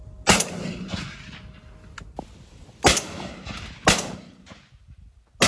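Four shotgun shots at decoyed pigeons and crows, each a sharp crack with a short tail; the middle two come about a second apart.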